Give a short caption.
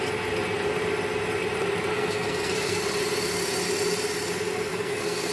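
Wood lathe motor running with a steady hum while a hand-held turning chisel cuts into the spinning wooden table leg. The scraping of the cut comes and goes as the tool is pressed in and eased off.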